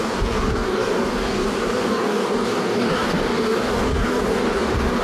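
A colony of honeybees buzzing steadily over an open hive with the frames exposed, with a couple of faint light knocks.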